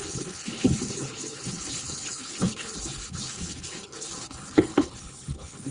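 Kitchen tap running into a sink as things are washed, with a few sharp knocks against the sink, two of them close together about five seconds in.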